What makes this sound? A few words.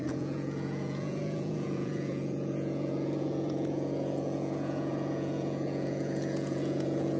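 engine sound simulator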